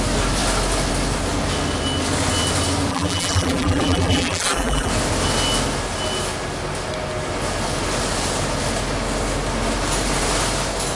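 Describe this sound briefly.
City bus heard from inside the cabin.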